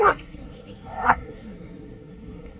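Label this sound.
frog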